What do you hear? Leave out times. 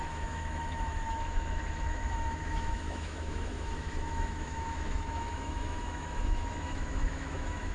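Electric trolling motor on a bass boat running at low speed: a steady high whine over a continuous low rumble.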